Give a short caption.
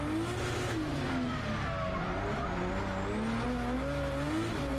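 2JZ inline-six in a Nissan S14 drift car heard from inside the cabin, its revs climbing, holding high and dropping again over and over while drifting, with tyres skidding.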